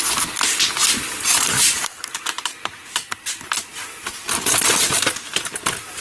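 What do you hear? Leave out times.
Scattered light clicks, taps and rustling from close hand handling, with no steady sound.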